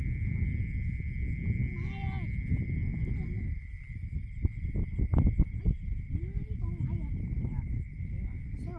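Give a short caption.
A steady, unbroken high-pitched chorus of night-calling frogs and insects in a wet field, over the low rumbling and sloshing of someone wading through mud and water with the phone close to the body.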